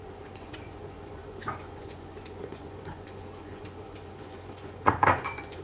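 Chopsticks tapping and clinking against glass and ceramic bowls while eating: scattered light clicks, then a louder cluster of clinks about four and a half seconds in.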